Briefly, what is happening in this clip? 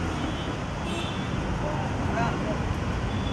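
Street traffic noise, a steady low rumble of passing vehicles that slowly grows louder, with indistinct voices murmuring close by.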